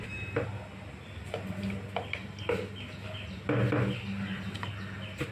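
A spoon stirring thin gravy in a pressure cooker, knocking and clinking against the pot about eight times, the loudest clink near the end, over a low steady hum.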